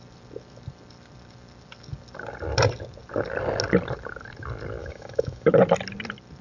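Underwater water noise: swirling and bubbling against the camera housing as it moves. There is a sharp click about two and a half seconds in and a second loud burst of bubbling about five and a half seconds in.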